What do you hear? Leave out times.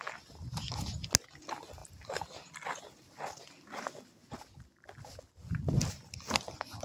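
Footsteps of a hiker walking down a rocky, gravelly mountain trail: an irregular run of crunches and scuffs. A few louder low rumbles come through.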